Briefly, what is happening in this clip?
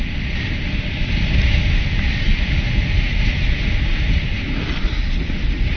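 Wind buffeting the microphone of a helmet-mounted camera during a fast ski run, a heavy low rumble, with the hiss of skis sliding over packed snow swelling and fading.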